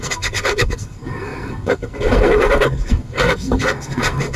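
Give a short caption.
Marker scribbling on paper in rapid short back-and-forth strokes as an area is coloured in.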